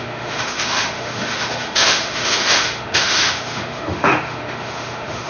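A clothes iron sliding over tracing paper, with a few soft swishes and paper rustles, the loudest about one and a half and three seconds in.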